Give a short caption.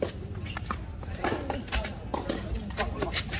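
Tennis rally on a hard court: racket strikes and ball bounces sound as sharp knocks.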